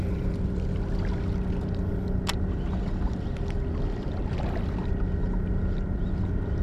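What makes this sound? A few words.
boat engine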